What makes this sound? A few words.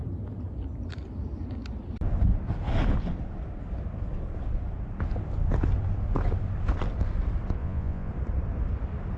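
footsteps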